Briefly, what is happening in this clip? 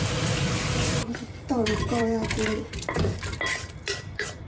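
Beef, tomato and spices sizzling in a hot wok as a wooden spatula stirs them, over a steady low hum.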